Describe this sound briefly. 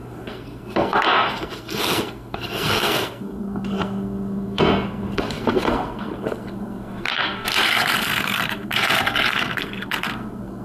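Workbench assembly of a pine face-frame joint: wooden rails and a face clamp knocking on the bench, pocket screws handled, and several short runs of a cordless drill driving pocket-hole screws.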